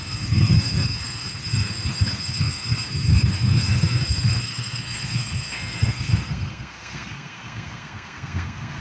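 Altar bells ringing at the elevation of the chalice just after the consecration, a steady high ringing that stops about six and a half seconds in, over a low uneven rumble.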